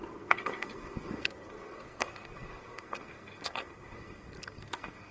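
Skateboard wheels rolling on rough asphalt, a steady low rumble, with a scattering of light clicks and ticks.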